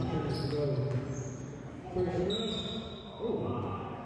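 A basketball dribbled on a hardwood gym floor, echoing in a large gym, with voices in the background and a brief high squeak a little past the middle.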